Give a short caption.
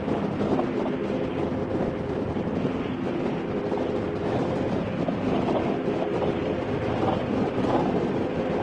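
Harley-Davidson V-twin motorcycle engine running at a steady cruising speed, with wind rushing over the microphone.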